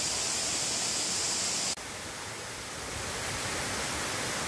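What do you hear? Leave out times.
Mountain waterfall cascading over rock: a steady rush of water.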